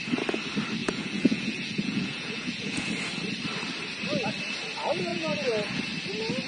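People's voices talking over a steady high hiss and a low rumble. The voices start about halfway through.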